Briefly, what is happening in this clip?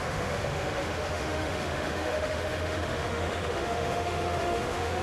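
Heavy dump truck's diesel engine running steadily, with a whine that wavers in pitch.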